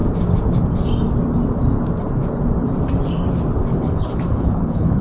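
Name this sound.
goldfinch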